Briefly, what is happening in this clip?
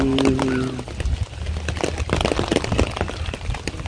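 Raindrops tapping irregularly, sharp and uneven, over a low steady hum.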